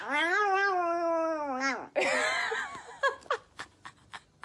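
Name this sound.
cat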